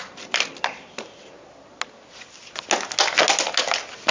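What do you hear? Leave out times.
Empty plastic drink bottle crackling, crunching and thunking in bursts as an American Bulldog puppy bites and paws at it.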